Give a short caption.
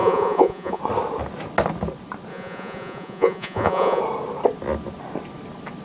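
A man hiccuping, brought on by eating a super-hot chili pepper.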